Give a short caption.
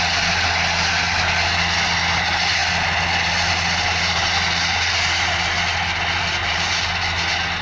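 McCormick MTX tractor mowing grass with a Fella disc mower: a steady low engine hum under a dense hiss of the spinning mower discs, fading gradually as the tractor moves away.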